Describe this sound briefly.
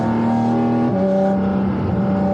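Porsche 718 Cayman GT4 RS's naturally aspirated 4.0-litre flat-six, heard from inside the cabin, pulling at a steady engine speed with an almost constant pitch.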